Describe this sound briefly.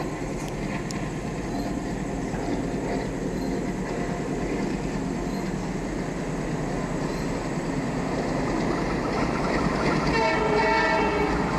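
Rebuilt WDM-3A diesel-electric locomotive approaching at speed with its ALCO 16-cylinder engine working at full power.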